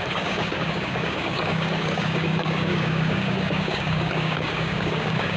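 Light rain pattering on banana leaves and vegetation, a steady hiss dotted with scattered small drop ticks, over a faint low steady hum.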